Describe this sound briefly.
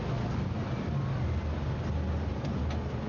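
Steady low engine hum of road traffic, unchanging throughout, with a few faint clicks and background voices.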